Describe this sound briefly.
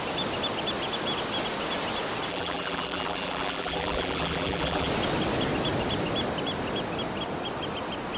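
Outdoor nature ambience.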